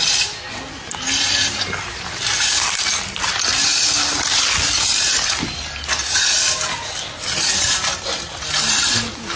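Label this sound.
hand cultivator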